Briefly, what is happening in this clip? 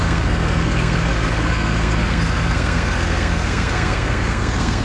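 Automatic clay brick making machine at work: its engine running with a steady, heavy low hum that holds an even pitch.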